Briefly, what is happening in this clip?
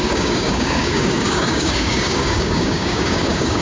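A freight train's cars rolling past at speed close to the track: a steady rumble of steel wheels on the rails.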